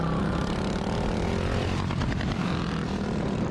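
Motorcycle engine running steadily while riding along a road, with wind rushing over the microphone.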